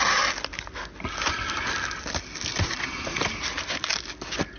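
Cardboard box being cut and torn open with a pocketknife: scratchy ripping at the start, then several sharp clicks and snaps, the loudest about three seconds in.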